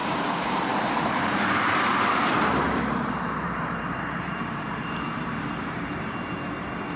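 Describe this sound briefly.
Rail traffic running.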